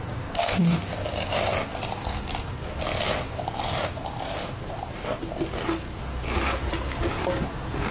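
A person chewing crunchy food close to a phone's microphone: irregular crunches, the loudest about half a second in and again around three seconds in.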